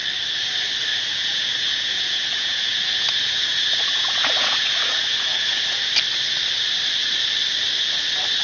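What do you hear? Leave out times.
Steady, high insect drone in two pitches.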